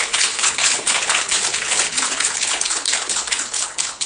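Audience applauding: many people clapping in a dense patter that thins out near the end.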